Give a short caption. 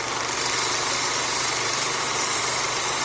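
Film projector running: a steady mechanical whir with hiss and a constant low hum, starting suddenly and holding an even level.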